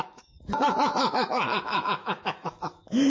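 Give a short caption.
A man's villainous laugh, the demon Mahishasura's laugh.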